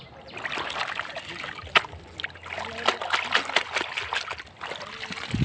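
A hand splashing and sloshing in shallow muddy water as a silicone pop-it is lifted out, with water trickling and dripping and many sharp little clicks. A dull low thump comes near the end.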